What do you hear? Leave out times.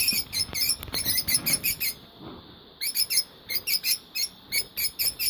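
A flock of lutino peach-faced lovebirds chirping: shrill, short calls in quick, overlapping runs.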